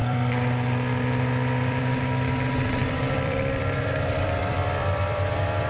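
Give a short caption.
Kawasaki ZX-10R inline-four sport-bike engine running hard at high motorway speed, a steady loud drone heard from the rider's seat. Its pitch sags a little.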